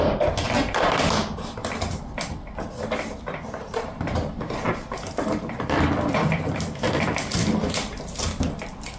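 A cardboard advent calendar door being pushed in and torn open by fingers: crackling, tearing and scraping of card, loudest about half a second in, with more crackles and taps around five and a half seconds in.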